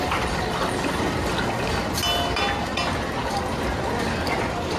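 Dogs eating dry kibble from stainless steel bowls on a tiled floor, with a few ringing metal clinks of the bowls, the loudest near the end.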